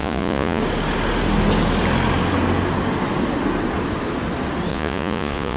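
Street traffic noise: a steady hum of passing road vehicles, with one vehicle's low rumble swelling and fading in the first half.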